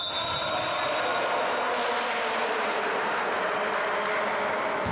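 Live basketball play on an indoor hardwood court: sneakers squeaking and the ball bouncing, with players' shouts mixed in.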